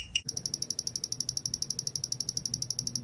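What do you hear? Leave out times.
Freshly serviced AS 1916 automatic watch movement running, its balance beating in a fast, steady tick.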